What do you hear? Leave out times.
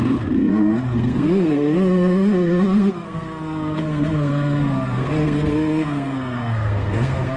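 A 125-class motocross bike's engine racing at high revs, its pitch climbing and dropping over and over as the rider accelerates and rolls off around the track.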